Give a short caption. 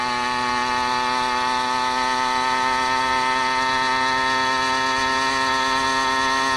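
A motorized bicycle's small two-stroke engine running hard under load, its pitch creeping slowly upward as the bike gains speed.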